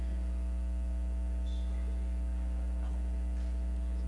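Steady electrical mains hum, a low buzz with its overtones, running evenly with nothing else clearly above it.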